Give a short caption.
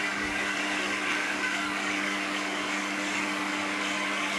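Kenwood kMix stand mixer's motor starting up and running steadily, its creaming beater mixing eggs, flour and baking powder into creamed butter and sugar for a cake batter.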